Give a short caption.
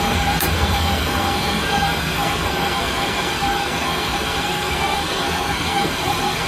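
Steady whir of running network switch cooling fans.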